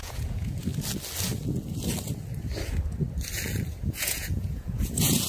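Footsteps crunching through thin snow and dead bracken as irregular short steps, over a low wind rumble on the microphone.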